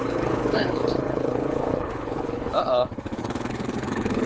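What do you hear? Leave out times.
Yamaha 700 ATV engine running at low throttle.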